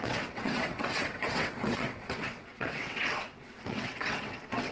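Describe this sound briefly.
Wooden spoon stirring a thick, chunky muffin batter of shredded carrot and apple, raisins, walnuts and coconut in a mixing bowl.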